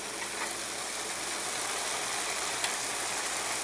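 Ground venison sizzling steadily in a skillet as it browns, with one light tick near the three-second mark.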